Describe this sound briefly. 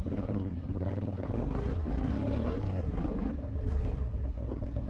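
Motorbike engine running on a rough dirt trail, its pitch rising and falling as the throttle is worked, with clattering and scraping from the bike over the bumpy ground.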